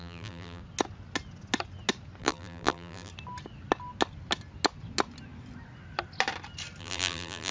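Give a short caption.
Meat cleaver chopping on a round wooden cutting board: sharp knocks in irregular runs, sometimes several quick strokes close together, with short pauses between runs.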